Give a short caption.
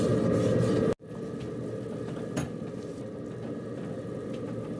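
Pad Thai sauce simmering in a frying pan and being stirred with a wooden spoon, with light scrapes and taps of the spoon against the pan over a steady hum.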